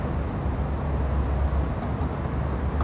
Contención Island Day 18 inner north - Walking to the sounds of Contención Island Day 18 Friday January 22nd
The Poplars High Street woodbine Avenue Back High Street
A man goes to the solicitors
A couple walk by
despite its small blue coat
their whippet looks cold
Traffic is not really distinguishable
A herring gull chuckles
a crow calls
England, United Kingdom, 22 January 2021